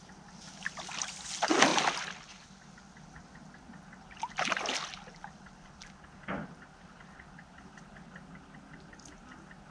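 A hooked carp splashing at the water's surface as it is played on a float rod: a loud splash about one and a half seconds in, a second one about four and a half seconds in, and a short slap shortly after.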